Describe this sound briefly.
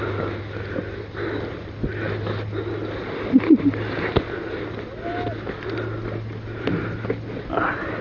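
Close rustling, scraping and knocks as a paratrooper moves about in tall grass after landing, his gear brushing the helmet-mounted camera.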